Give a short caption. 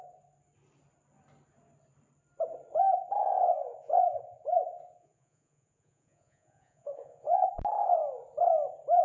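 Spotted dove (tekukur) cooing.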